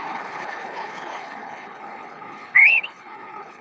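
Steady background crowd noise, then, about three-quarters of the way in, one short, loud whistle that rises and wavers in pitch: a person whistling.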